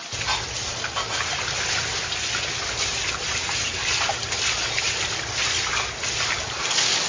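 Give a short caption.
Running water from a hose pouring into a basin and splashing as freshly boiled noodles are rinsed and rubbed by hand in a plastic colander.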